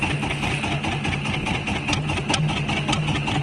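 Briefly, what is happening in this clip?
Fishing boat's engine running steadily at a low, even speed, a continuous hum with a rapid, regular firing beat.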